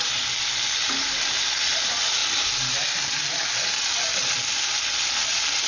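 Boiled egg halves sizzling steadily in oil and onion-tomato masala in a pan, with a spatula stirring and turning them.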